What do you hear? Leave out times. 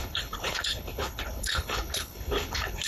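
Close-up wet chewing and lip-smacking of someone eating rice and curry by hand, with fingers squishing and mixing the food against a steel plate.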